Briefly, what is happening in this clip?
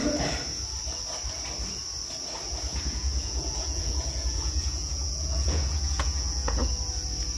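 Steady high-pitched insect chorus, typical of crickets, with a few knife strokes on a wooden chopping board.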